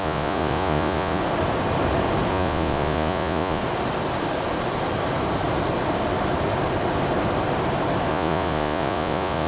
Very large waves crashing in after sunset. Telinga stereo parabolic mic with Tascam DR-680mkII recorder.
15 August 2015, 20:30